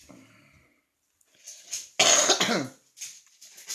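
A person coughs once, loudly, about two seconds in: a harsh burst that trails off into a falling, voiced sound. A few faint clicks from plastic being handled sit around it.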